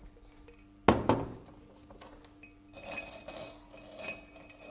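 A ceramic cup set down on a wooden table with one sharp knock about a second in, then small charms clinking and rattling inside it as a hand stirs them, before one is drawn for a charm casting.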